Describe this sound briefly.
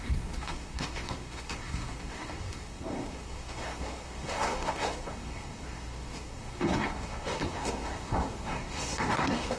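Hands working on a foam RC airplane's aileron linkage: scattered light clicks, taps and rustles of fingers on foam and small plastic parts.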